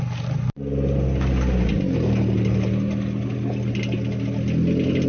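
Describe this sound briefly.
Suzuki Jimny's engine running steadily as the small 4x4 drives along a dirt track.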